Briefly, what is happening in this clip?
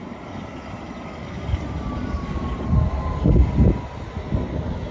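London Underground S8 stock train running into the platform: rumble and wheel noise, with a whine from the train that falls in pitch as it slows.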